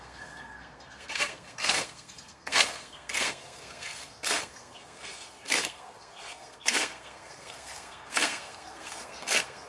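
A hoe chopping and scraping into dry, crumbly soil in repeated short strokes, roughly one a second and not evenly spaced.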